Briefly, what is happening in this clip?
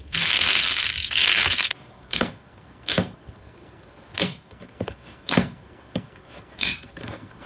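Slime being handled by hand.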